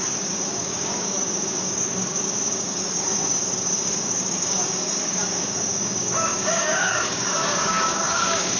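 Steady high-pitched chorus of insects, with a faint drawn-out call about six and a half seconds in.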